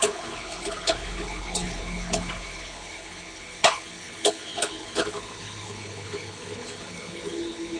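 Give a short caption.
Irregular light clicks and taps of plastic toilet-seat parts being handled and fitted: hinge fixings pushed into place on the seat and against a ceramic commode.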